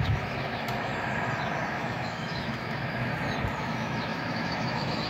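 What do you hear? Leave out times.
Outdoor town background.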